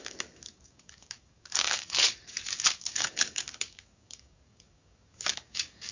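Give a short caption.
Small clear plastic bags of round diamond-painting drills crinkling as they are picked up and handled, in several short bursts with brief quiet gaps between.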